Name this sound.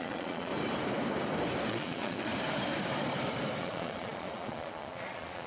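passenger train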